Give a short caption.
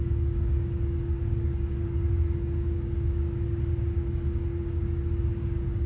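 Cabin noise of a Boeing 787-10 taxiing: a steady low rumble with one steady hum over it, the engines at taxi power.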